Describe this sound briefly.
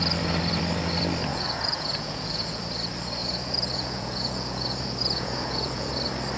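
Crickets or other insects chirping in a steady high pulsing train, over the low steady hum of a distant gyroplane's engine running at taxi power.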